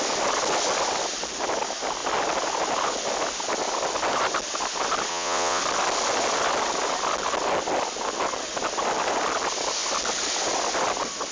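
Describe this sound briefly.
Lake Tanganyika waves breaking and washing up a sandy shore, with strong wind buffeting the phone's microphone.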